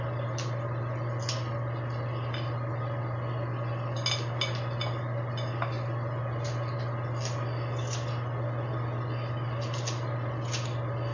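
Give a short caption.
Covered pan of clams in coconut milk simmering on a gas burner.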